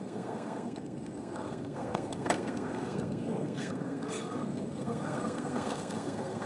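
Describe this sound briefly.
Axial SCX10 II scale RC crawler climbing over rocks: its electric motor and geared drivetrain running, with its tyres rolling and scrabbling on rock and dry leaves.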